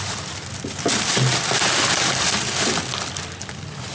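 Thin plastic shopping bags rustling and crinkling as they are set down on a kitchen counter, with a few light knocks of the goods inside, starting about a second in and fading toward the end.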